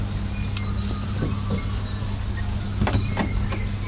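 Steady low hum of a slow ride boat on the water, with a sharp knock at the start, two more knocks about three seconds in, and faint short high chirps.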